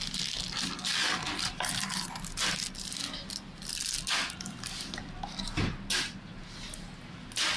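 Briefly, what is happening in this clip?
Plastic wrapping and cardboard packaging handled by hand, crinkling and rustling in irregular crackles.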